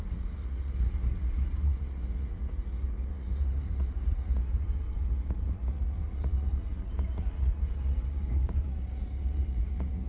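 Wind buffeting the microphone on the open deck of a boat at sea: a heavy, uneven low rumble, with a few faint clicks.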